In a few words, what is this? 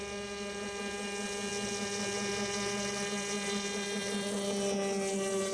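model engine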